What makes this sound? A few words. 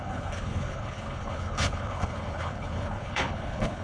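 chicken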